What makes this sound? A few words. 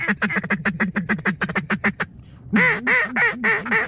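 duck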